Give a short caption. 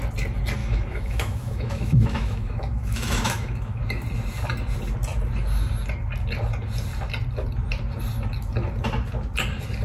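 A man chewing a mouthful of burrito close to the microphone, with small wet mouth clicks throughout.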